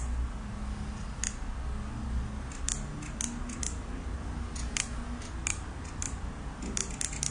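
Rotary selector ring of a Sofirn SD05 dive flashlight being turned, clicking through its detents: about a dozen sharp, light clicks at irregular intervals.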